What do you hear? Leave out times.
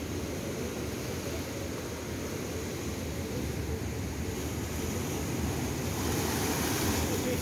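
Ocean surf breaking and washing over a rocky shore.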